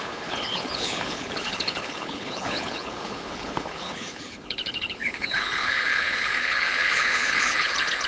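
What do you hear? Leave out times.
Wild-animal soundscape: scattered short bird chirps and trills over a few low animal calls.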